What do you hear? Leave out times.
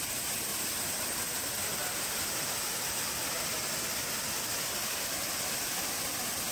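Rushing water of a rocky mountain stream, a steady wash of water noise.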